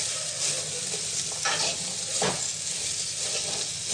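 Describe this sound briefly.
Cauliflower and broccoli florets stir-frying in oil in a metal karahi: a steady sizzle, with a spatula scraping and knocking against the pan at irregular moments as the vegetables are turned.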